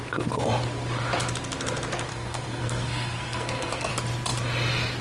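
Typing on a computer keyboard: a quick, faint run of keystrokes.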